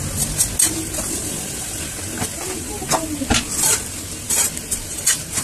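Metal spatula scraping and clacking against a black iron tawa as a ghee-spread flatbread is pressed and turned, several times, the sharpest clack about half a second in. Ghee sizzles faintly and steadily under the bread.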